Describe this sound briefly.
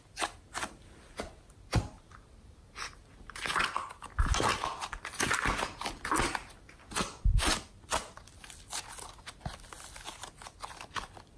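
Hands squeezing, stretching and pulling apart thick clay-textured slime.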